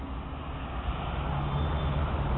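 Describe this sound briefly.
Highway traffic.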